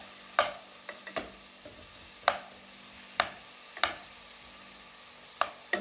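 A metal spoon stirs boiled carrot slices in butter in a pot, knocking sharply against the pot's side about eight times at uneven intervals. Faint frying sizzle runs underneath.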